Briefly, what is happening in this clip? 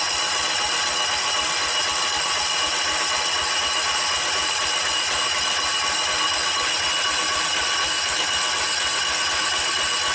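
Electric starter cranking the Kohler K301 single-cylinder engine of a John Deere 112 garden tractor without it firing.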